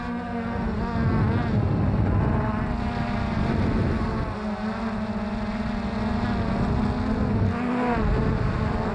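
Freex quadcopter's electric motors and propellers buzzing, heard from the camera on board, with a pitch that wavers up and down, over low rumbling wind noise on the microphone.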